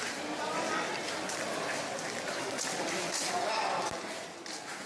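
Indistinct, overlapping voices of people talking, a steady background murmur of conversation.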